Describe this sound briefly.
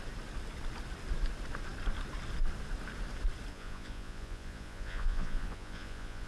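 Wind rumbling on the microphone over water against a small boat's hull, swelling and dipping, with a few faint knocks.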